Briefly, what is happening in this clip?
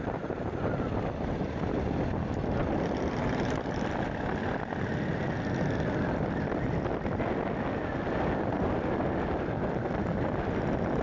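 Yamaha Wild Star cruiser's V-twin engine running steadily as the bike rides along, mixed with wind noise on the microphone.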